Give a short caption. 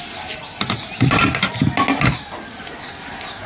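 A rooster crowing several times, with sharp knocks and clatter from metal bowls and a wire strainer being handled.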